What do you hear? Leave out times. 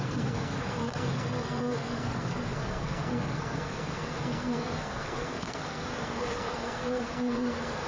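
Russian honey bees buzzing close by, a steady drone whose pitch swells and wavers as bees pass near. They are pouring out of a just-opened nuc box, stirred up and defensive. A few sharp clicks sound over it.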